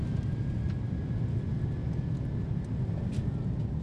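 Cabin noise of an Airbus A330-200 taxiing: a steady low rumble from the engines and airflow, with a faint high whine that rises slightly.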